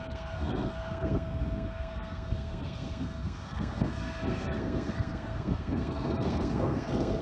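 Bombardier CRJ-series regional jet taxiing, its rear-mounted engines idling with a steady whine over a low rumble. A short burst of wind rumbling on the microphone comes before it in the first moment.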